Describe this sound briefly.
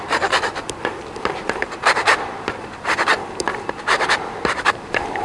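Lemon rind being scraped on a small hand grater: quick, uneven scraping strokes as zest is grated off.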